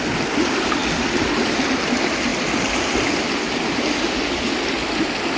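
Steady rushing of running water, like a flowing stream, with no distinct events.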